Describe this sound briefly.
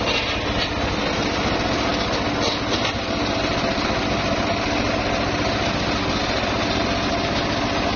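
Homemade circular saw bench running steadily.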